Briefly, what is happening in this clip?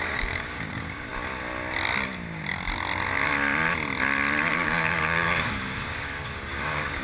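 Yamaha YZ250F four-stroke single-cylinder dirt bike engine heard from on the bike, revving up and falling back again and again as the throttle opens and closes and the gears change.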